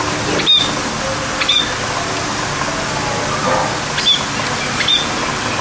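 Budgerigars chirping: four short, high chirps at uneven gaps, over a faint steady hum.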